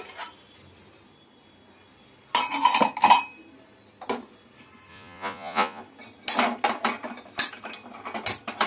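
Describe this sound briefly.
Spoons and kitchen vessels clinking and knocking in scattered clusters while ingredients for a tempering are measured into a pan.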